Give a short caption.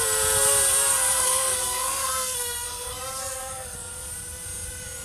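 Racing quadcopter's electric motors and propellers giving a steady whine, the pitch wavering as the throttle changes.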